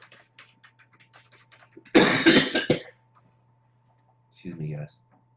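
Computer keyboard typing, a quick run of key clicks for about two seconds, then a loud cough, and a short throat-clearing sound near the end.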